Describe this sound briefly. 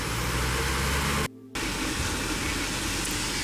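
Car engine running with road noise, heard from inside the car.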